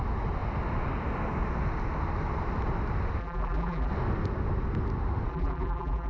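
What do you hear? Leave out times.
Steady rumble and hiss of a car driving on a wet city road: tyre and engine noise with faint scattered ticks.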